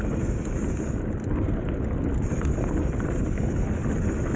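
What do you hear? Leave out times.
Wind buffeting the camera microphone over the rumble of a Commencal Meta HT hardtail mountain bike's tyres rolling on a dirt trail, with frequent small clicks and rattles from the bike.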